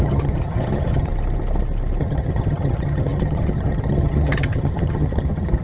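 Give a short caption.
Cessna 172N's Lycoming four-cylinder engine and propeller running steadily at low power, heard from inside the cockpit.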